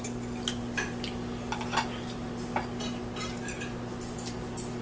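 Scattered light clicks of cutlery against a plate during eating, over a steady low hum.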